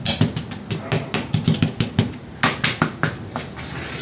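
Glue bottle and small brush dabbing and tapping on cardboard as white glue is dotted onto it: a quick run of light clicks, about five or six a second, with a short gap and a slightly louder tap about two and a half seconds in, then a soft scratchy brushing near the end.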